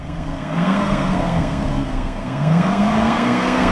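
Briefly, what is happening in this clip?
Corvette V8 revving several times in a row, its pitch rising and falling with each rev.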